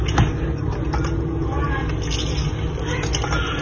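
A lime half being squeezed in a hand-held citrus press: a sharp click right at the start, then only faint squeezing sounds.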